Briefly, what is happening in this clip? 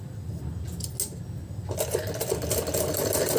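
Motorised sewing machine stitching through net fabric and paper buckram in two runs.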